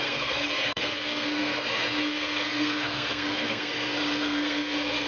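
Electric hand mixer running at its lowest speed, its beaters whirring through a thin liquid mix of ice-cream powder and cold milk: a steady motor whir with a constant hum. It cuts off suddenly at the end.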